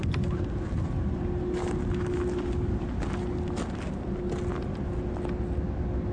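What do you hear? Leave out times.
Handling noise from a handheld camera being moved.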